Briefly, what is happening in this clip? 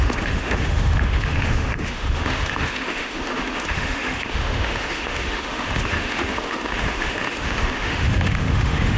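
Singlespeed mountain bike descending a dirt trail: tyres grinding over gravel and rock with a steady stream of small rattles and clicks from the bike.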